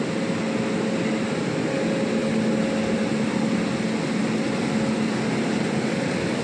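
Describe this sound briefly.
WAP-7 electric locomotive's cooling blowers and auxiliary machinery running steadily: a constant loud whir with a low, even hum underneath.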